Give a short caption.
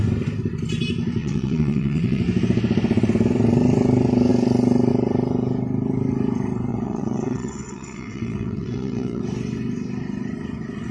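Road traffic passing close by, mostly motor scooters with some cars and small pickup trucks, engines running at low speed.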